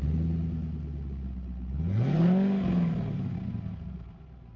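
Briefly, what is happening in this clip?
Car engine starting as an intro sound.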